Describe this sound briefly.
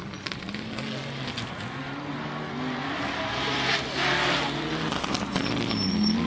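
Rally cars at full throttle: a small red hatchback's engine holds a high, slowly rising note as it passes. After a short break, a Mitsubishi Lancer Evolution's turbocharged four-cylinder revs up and down through gear changes.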